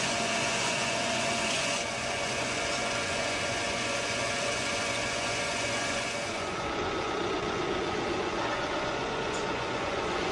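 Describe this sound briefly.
Portable rail-mounted log saw running as it rips lengthwise through a large log: a steady machine drone with a few faint steady tones, shifting in tone abruptly several times.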